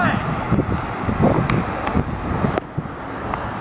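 A voice and laughter outdoors over a noisy background, with two brief sharp knocks about a second apart near the middle.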